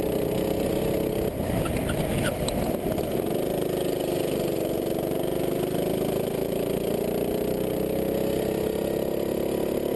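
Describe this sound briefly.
Rental go-kart engine heard from on board, running hard at a fairly steady pitch that dips a few times as the kart slows for corners and climbs back as it accelerates. There are a couple of brief rough bursts of noise along the way.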